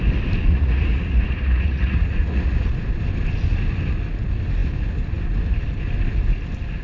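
Strong gusting wind, about 20 to 25 mph with gusts to 30–35, buffeting the microphone, over choppy sea water splashing and slapping against a sea kayak's hull.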